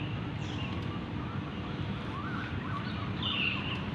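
Outdoor ambience: a steady low rumble with a few short, high bird chirps, one at the start and more about three and a half seconds in.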